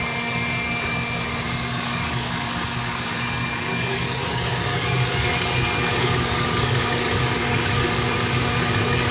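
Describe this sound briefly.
KitchenAid tilt-head stand mixer running steadily, its beater creaming butter and sugar.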